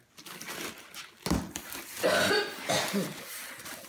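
A cardboard box being opened by hand, its flaps and the packing paper inside rustling, with a sharp knock about one and a half seconds in. A person's voice sounds briefly around the middle.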